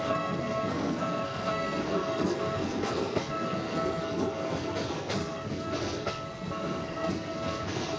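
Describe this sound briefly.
Keikyu 2100 series electric train running close past a level crossing: a steady rumble with frequent wheel clacks over rail joints. A level-crossing warning bell keeps ringing over it throughout.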